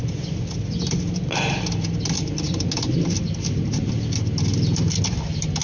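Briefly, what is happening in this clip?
Scattered light metallic clicks and taps as a hand works a loosened metal clamp fitting.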